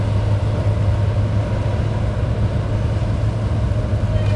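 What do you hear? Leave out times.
Diesel engine of a tracked hydraulic excavator running steadily under load while it demolishes a house.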